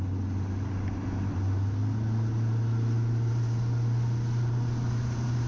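Small boat's motor running under way, its note rising slightly about one and a half seconds in as the engine speeds up, over a steady hiss.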